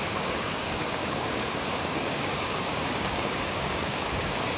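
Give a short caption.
Shallow mountain stream rushing over rocks, with water pouring from a wooden trough and splashing onto stones.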